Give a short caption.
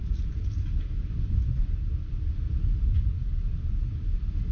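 Steady low rumble of a passenger train running at speed, heard from inside the carriage: the wheels on the rails and the car's running gear, with a few faint light ticks now and then.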